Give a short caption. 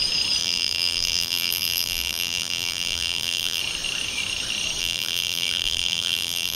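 Insect chorus: a steady high trill with faint regular chirps.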